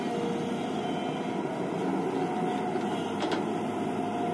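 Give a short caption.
JCB tracked excavator running steadily while its boom and bucket work in a sand pile, with a few short sharp clicks now and then.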